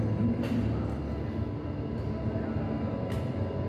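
Steady rumbling background noise of a busy gym, with two short knocks, one near the start and one near the end.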